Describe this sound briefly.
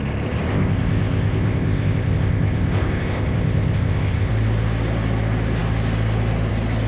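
Toyota Tamaraw's 2C four-cylinder diesel engine running at a steady idle, its pitch shifting slightly a couple of times.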